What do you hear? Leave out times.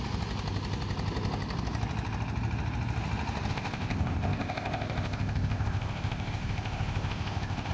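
Engine-driven paddy thresher running steadily while rice sheaves are fed into its threshing drum: a constant low engine hum under the noise of the drum and straw.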